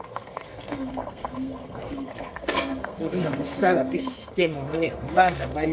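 Fish in chilli sauce simmering in a stainless steel pot, stirred with a wooden spoon. A person's voice comes in about halfway through.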